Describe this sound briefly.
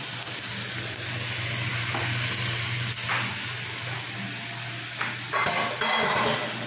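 Chopped onion and chicken pieces sizzling in hot oil in a nonstick pot, stirred with a wooden spatula.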